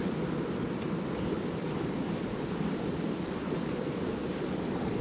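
Fast creek water rushing over rocks, a loud steady noise.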